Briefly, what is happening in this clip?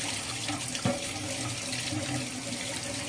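White rice boiling in a wide open pan, a steady bubbling hiss with fine crackles, over a steady low hum.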